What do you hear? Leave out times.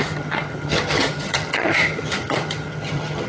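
Sandpaper rubbed by hand over a plastic auto body part in short, irregular scratchy strokes with a few light handling knocks, sanding leftover paint color off the inside before plastic welding.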